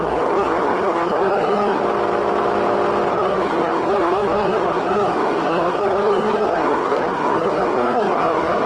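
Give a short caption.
Two-stroke engine of a flex-wing microlight trike running steadily in flight, a continuous drone, with the rush of air over the open pod.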